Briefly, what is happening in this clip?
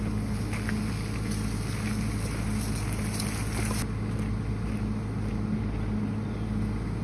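Mini excavator's engine running steadily at a constant pitch.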